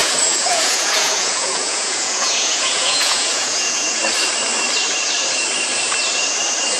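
Tropical forest ambience: a steady high-pitched drone of insects, swelling and fading about once a second, with a thin steady tone joining in partway through.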